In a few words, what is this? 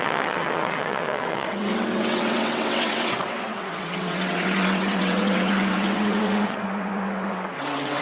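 race car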